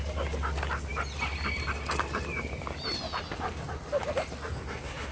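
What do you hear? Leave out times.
An animal panting in quick, irregular breaths, with a few faint bird chirps.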